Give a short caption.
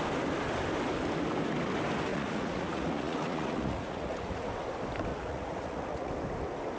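Rushing whitewater churning around a canoe running a rapid, with wind buffeting the microphone.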